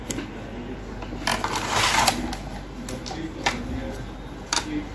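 Clicks, taps and a short scraping rustle from plastic and metal parts of a document scanner's casing and chassis being handled during disassembly.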